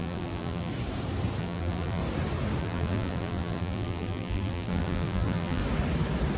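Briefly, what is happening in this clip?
Steady rushing of a waterfall, loud and even.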